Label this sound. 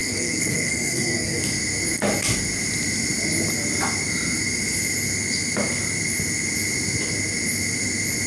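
kitchen knife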